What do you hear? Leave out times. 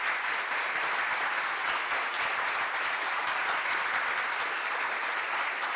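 Crowd applause.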